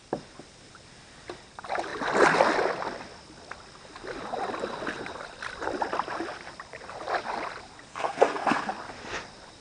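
Kayak paddle strokes in water: a run of about six splashes, roughly one every second or so, the first the loudest, after a single knock about half a second in.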